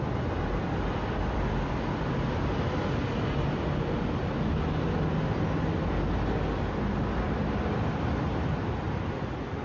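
City traffic ambience: a steady rumble of road traffic, easing off slightly near the end.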